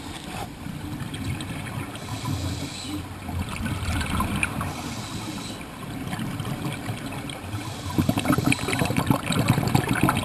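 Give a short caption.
Underwater noise heard through a camera housing.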